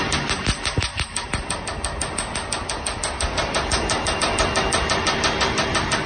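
Tattoo-removal laser handpiece firing pulses onto tattoo ink in the skin: a rapid, even train of sharp snapping clicks, about six a second.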